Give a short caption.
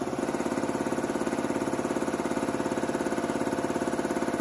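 Alkin W31 Mariner high-pressure air compressor running under load with a fast, even pulsing, the pressure climbing towards cut-off.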